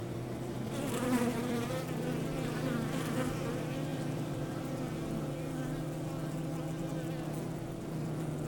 퇴골계곡 꿀벌집들 Taegol valley apiary undisturbed bees
퇴골계곡 꿀벌집들_Taegol valley apiary_undisturbed bees_
강원도, 대한민국